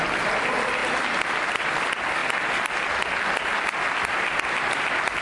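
Audience applauding in a large hall, with a brief whoop near the start.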